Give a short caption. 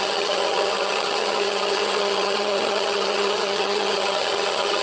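NutriBullet blender motor running steadily, blending strawberries and milk into a shake.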